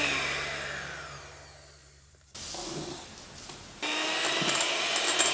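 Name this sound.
hand mixer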